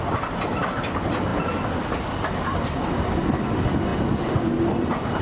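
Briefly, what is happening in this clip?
Hiroshima Electric Railway Green Mover LEX low-floor tram rolling past at close range. Its wheels click irregularly over rail joints and points, with a faint wheel squeal on the rails.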